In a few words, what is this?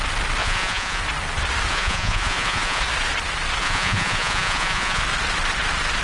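RC plane motor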